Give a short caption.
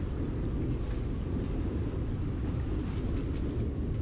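Wind buffeting the microphone over the rush of water along the hull of a sailboat under sail: a steady, loud, low rumble with no pauses.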